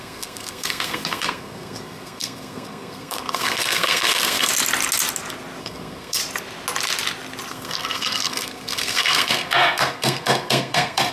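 Pistachios being shelled by hand, with shells clicking as they drop into a ceramic bowl and some rustling in between. Near the end comes a fast run of sharp knocks, about five or six a second, as a knife chops shelled pistachios inside a plastic bag on a wooden board.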